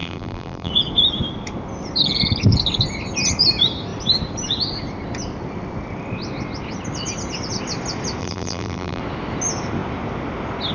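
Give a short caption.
Small birds chirping and trilling, many quick twittering calls overlapping, over a steady low background rumble, with a few dull low thumps.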